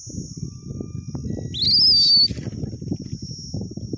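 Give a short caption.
An orphaned infant monkey crying.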